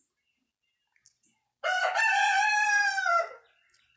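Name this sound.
rooster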